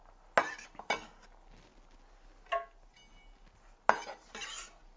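A few separate knocks and scrapes of a kitchen knife on a wooden cutting board, the loudest about four seconds in and followed by a short scrape, with a light clink in between.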